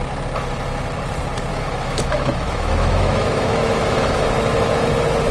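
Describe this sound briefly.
Valtra forestry tractor's diesel engine running steadily under crane work, its note shifting as the hydraulic crane is worked.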